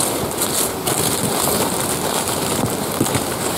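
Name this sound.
mushroom cutting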